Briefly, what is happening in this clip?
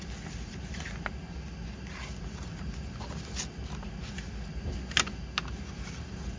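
Hands handling a CD booklet and plastic jewel case.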